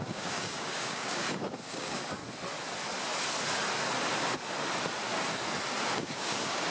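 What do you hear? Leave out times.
Wind rushing over the microphone together with the wash of the open sea below.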